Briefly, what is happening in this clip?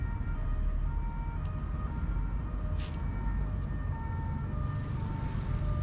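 Two-tone emergency vehicle siren sounding in the distance, its steady notes alternating in pitch, over the steady rumble of road traffic.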